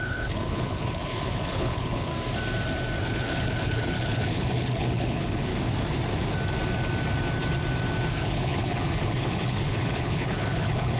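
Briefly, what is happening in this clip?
Automatic car-wash brushes and water spray beating on the car's body and windscreen, heard inside the cabin as a steady rushing and rumbling.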